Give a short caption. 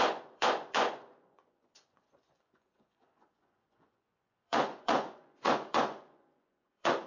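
Pistol shots fired in quick pairs.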